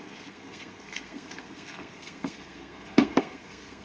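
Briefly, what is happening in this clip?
A spoon stirring thick cake batter in a plastic mixing bowl, making a run of scraping clicks.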